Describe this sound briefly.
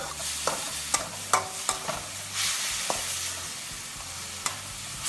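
Metal wok spatula scraping and clanking against a metal wok as sliced pork is stir-fried, over a steady sizzle of frying.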